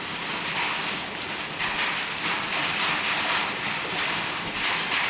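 Hailstorm: hailstones and rain falling steadily, a dense, even hiss made of countless small impacts.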